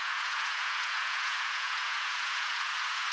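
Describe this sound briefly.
A steady, even hiss like light rain, with nothing deep in it and no bird calls.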